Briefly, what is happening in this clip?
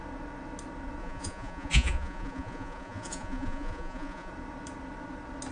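Scattered single clicks of computer keyboard keys and a mouse, with a few soft low thumps, over a faint steady electrical hum.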